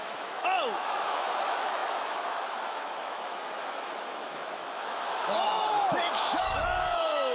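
Arena crowd noise with loud shouting voices over it, getting louder in the last few seconds; a sharp thud about half a second in.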